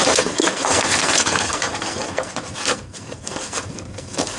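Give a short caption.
A bag being handled and crinkling.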